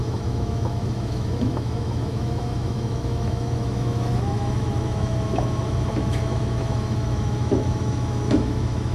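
Power wheelchair's electric drive motors whining steadily as it moves, the pitch shifting slightly with speed, over a low hum, with a few faint clicks near the end.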